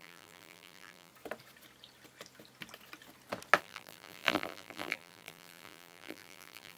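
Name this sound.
cardboard box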